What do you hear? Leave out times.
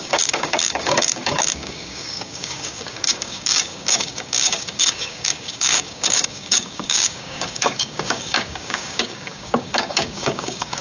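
Hand ratchet clicking in repeated runs as it turns a 12 mm socket on a long extension, loosening the lower mounting nuts of a throttle body.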